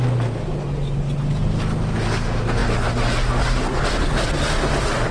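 Toyota FJ Cruiser's 4.0-litre V6 running steadily under load as the truck crawls up a steep rock slope, with wind noise on the microphone over it. It cuts off suddenly near the end.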